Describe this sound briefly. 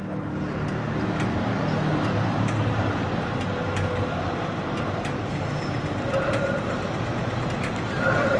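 City street traffic with trams running: a steady low hum of vehicles with faint higher tones now and then.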